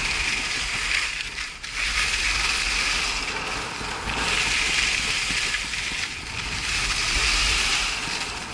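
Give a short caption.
Skis carving down hard-packed groomed snow.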